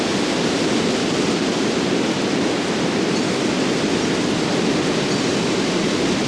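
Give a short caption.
Waterfall's falling water rushing in a steady, even roar, with no letup.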